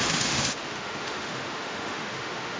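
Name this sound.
frying pan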